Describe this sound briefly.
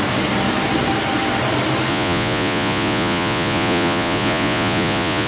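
Steady, even hiss of background rush, brightest toward the top, with a faint low hum beneath it and no break or change.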